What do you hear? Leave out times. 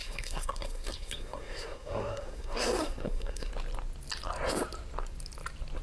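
Close-miked eating of zhajiangmian noodles: wet chewing and mouth clicks throughout.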